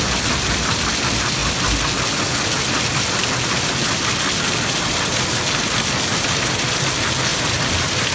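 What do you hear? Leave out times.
Yongwon Super Cone SP500 cone crusher running at 800 rpm while rock is fed into it and crushed: a loud, steady, even noise with no pauses.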